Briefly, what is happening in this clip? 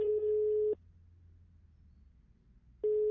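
Telephone ringback tone, the sound a caller hears while the line rings.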